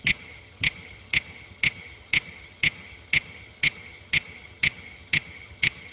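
Steady, evenly spaced ticking, about two sharp ticks a second, over a faint low hum.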